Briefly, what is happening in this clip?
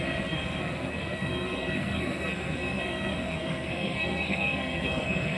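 Steady turbine whine of a parked jet airliner, several high steady tones over a constant low rumble.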